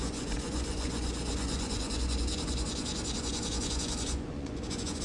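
4B graphite pencil scratching across white sulphite paper in quick, repeated diagonal shading strokes, easing off briefly near the end.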